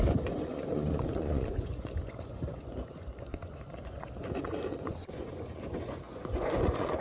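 Pot of crab and fish stew simmering with faint bubbling, while a spatula stirs through it. A brief louder noise comes at the very start.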